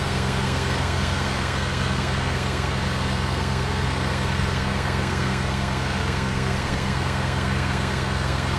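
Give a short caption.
A John Deere 450C LC excavator's diesel engine running steadily, with a constant low hum.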